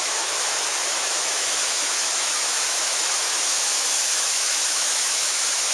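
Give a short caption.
Rensselaerville Falls: creek water pouring over rock ledges in a loud, steady rush.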